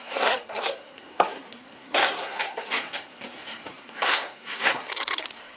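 Hand tools and removed engine bolts being handled: a series of short, irregular scrapes and rattles, with a rapid run of clicks a little after the middle.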